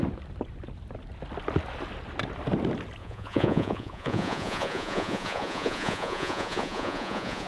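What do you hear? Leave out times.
Splashing of people wading through shallow marsh water, with several hollow knocks and thumps as plastic duck decoys are tossed into a small boat.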